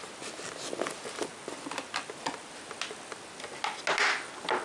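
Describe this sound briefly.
Handling noise from the bag compartment of a Miele Silverstar S280i vacuum cleaner: the paper dust bag rustling, with a string of sharp plastic clicks and knocks.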